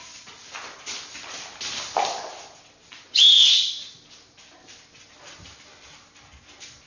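A dog-training whistle blown once, a single steady high-pitched blast of just under a second, about three seconds in. It is the recall cue that sends the Belgian Malinois to its 'between my legs' position.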